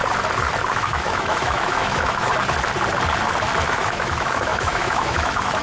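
Lottery draw machine running to pick the next ball: a steady, dense rattle of many plastic balls knocking against each other and the clear drum as they tumble.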